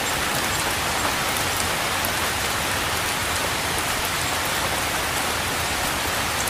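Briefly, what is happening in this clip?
Steady rain falling, an even hiss of countless drops.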